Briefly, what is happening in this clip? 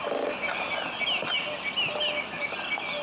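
African wild dogs giving their high, bird-like twittering calls over a kill: many short quick chirps in rapid series, with a few soft clicks among them.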